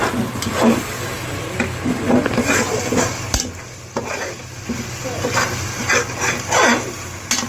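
Spatula stirring and scraping browned onions, ginger-garlic paste and curd frying in oil and ghee in an aluminium pressure-cooker pot, with a steady sizzle under irregular scraping strokes. One sharp knock comes a little before halfway.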